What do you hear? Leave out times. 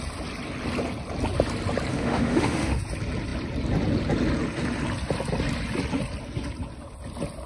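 Small sea waves lapping and splashing, with wind on the microphone.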